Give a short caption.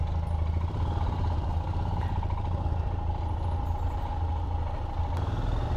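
Royal Enfield Himalayan's 411 cc single-cylinder engine running at low revs, idling as the bike pulls away and rolls slowly. The low, steady engine rumble carries a constant higher hum over it.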